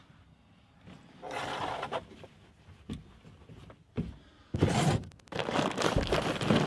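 Fabric curtains being pulled shut across a van's side windows: cloth rustling and sliding in short spells, a knock about four seconds in, then louder close-up rustling and handling noise for the last couple of seconds.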